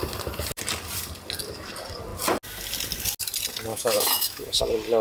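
Stainless steel bowls and utensils clinking and scraping at a street food cart, with a few sharp knocks. A voice speaks briefly near the end.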